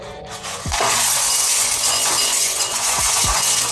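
Dry cornflakes poured from a plastic container into a ceramic bowl: a dense, crackly rattle of flakes landing that starts about a second in and keeps going.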